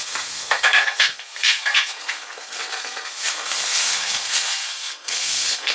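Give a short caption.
Cardboard box flaps and packaging being pulled and handled: a continuous scraping and rustling of cardboard and plastic wrap, with many sharp crackles and a few short squeaks.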